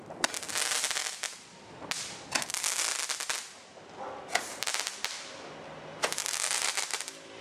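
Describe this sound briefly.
Fireworks going off.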